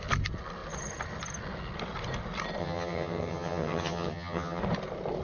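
Fat-tire mountain bike rolling over a leaf-strewn dirt trail: a steady rumble of the tyre on the ground with irregular knocks and rattles from the bike over bumps. A brief high squeak about half a second in.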